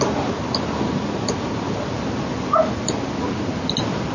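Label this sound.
computer mouse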